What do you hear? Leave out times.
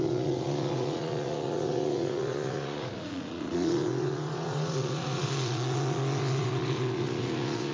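Mud racing truck's engine held at wide-open throttle as the truck churns through a mud pit, running steady at high revs.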